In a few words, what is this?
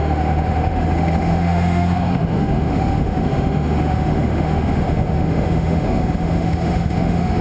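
motorcycle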